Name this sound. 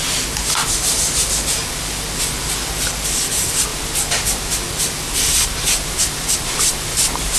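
powder puff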